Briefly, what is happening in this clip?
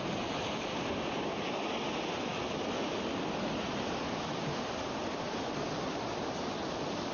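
Steady rushing noise of wind and choppy lake water, an even hiss with no engine note and no distinct events.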